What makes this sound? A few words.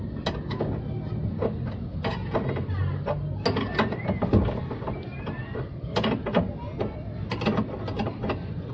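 hand tools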